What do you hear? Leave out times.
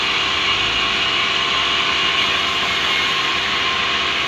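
Sawmill band saw running and cutting rubberwood planks: a loud, steady rasp of the blade through the wood over the machine's hum.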